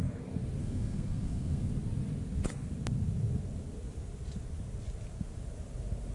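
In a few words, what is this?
airplane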